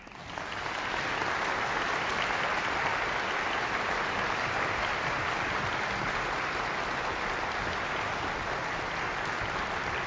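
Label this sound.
applause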